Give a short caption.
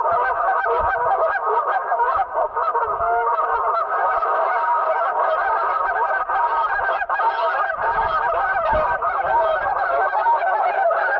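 A dense, steady chorus of many geese honking without a break.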